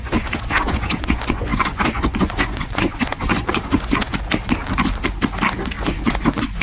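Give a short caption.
Sphynx kitten suckling milk from a baby bottle: a run of quick, irregular wet smacking and sucking clicks.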